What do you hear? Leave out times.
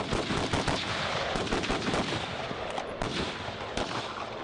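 Rapid rifle gunfire from AR-15-style carbines, shots following one another so fast they run together into a nearly continuous stream.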